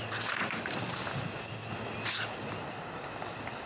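Crickets chirping steadily at night, with a few soft rustles about half a second in and again a little after two seconds, and a low hum that fades out halfway through.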